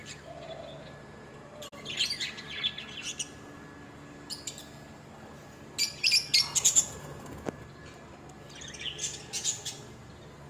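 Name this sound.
budgerigar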